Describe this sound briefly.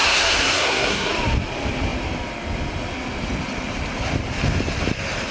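Eureka Pet Pal vacuum cleaner motor running with a steady whine over rushing air, its pitch sliding down and shifting. The sound changes abruptly several times, with stretches of rough, uneven low noise.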